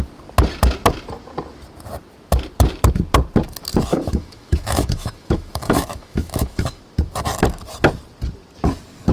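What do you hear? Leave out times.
Steel cleaver chopping slices of root on a thick wooden chopping board.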